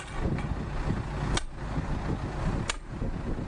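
Butane torch hissing steadily as it heats the side of a PVC pull box to soften the plastic, with four sharp clicks evenly spaced about a second and a half apart.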